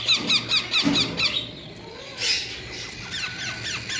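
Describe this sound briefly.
Parrots squawking and chattering in fast, high-pitched strings of calls.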